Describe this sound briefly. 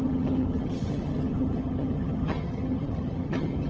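Indian Railways passenger coaches rolling past on departure: a steady rumble with irregular clicks as the wheels cross rail joints.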